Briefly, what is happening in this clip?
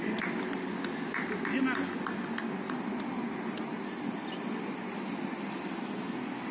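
Football being kicked on an artificial-turf pitch: sharp knocks.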